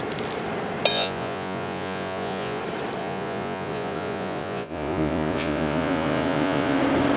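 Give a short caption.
Food sizzling and frying in a pan on a wood stove, a steady hiss with a couple of small clinks.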